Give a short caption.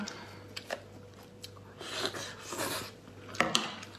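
Cooked lobster shell being cracked and pulled apart by hand, with scattered clicks and crunches, mixed with chewing and wet mouth sounds as the meat is eaten.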